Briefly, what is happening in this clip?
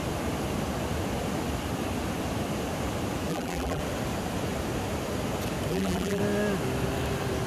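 River water rushing steadily over rocks through small rapids.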